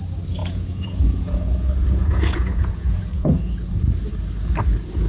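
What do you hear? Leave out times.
Water dripping and splashing lightly as a wooden boat pole dips into and lifts out of a creek, in scattered irregular drips over a low steady rumble.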